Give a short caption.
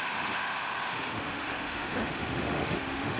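Tractor diesel engine running steadily under load while pulling a reversible mouldboard plough through the soil.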